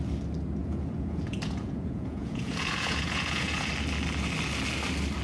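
Bird seed poured from a bent plate into a milk-carton bird feeder: a rustling hiss of seeds sliding in, starting about two and a half seconds in and lasting a couple of seconds.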